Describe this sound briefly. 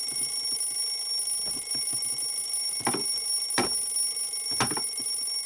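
Twin-bell alarm clock ringing continuously.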